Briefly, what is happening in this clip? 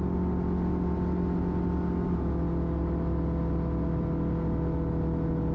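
Rotax aircraft engine running steadily.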